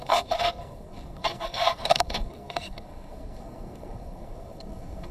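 Handling noise from a camera pole: short scraping and rubbing in two bunches over the first two and a half seconds, then a steady low wind rumble on the microphone.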